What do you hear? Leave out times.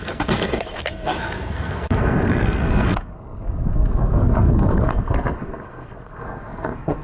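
Mountain bike rolling over rough dirt and gravel: tyre rumble with repeated sharp knocks and rattles from the bike, heard through a handlebar-mounted camera.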